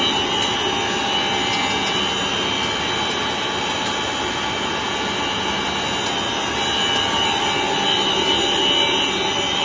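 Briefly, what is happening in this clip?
Double-layer film blowing machine running steadily: an even rush of cooling air from its air-ring blower, with a few steady whining tones over it.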